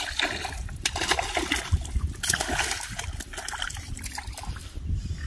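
A hooked fish splashing and thrashing at the water's surface as it is played in on a rod, in repeated bursts that die down about five seconds in.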